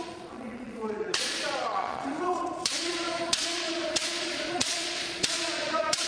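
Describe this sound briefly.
Bamboo shinai strikes in a kendo yeon-gyeok (kirikaeshi) drill.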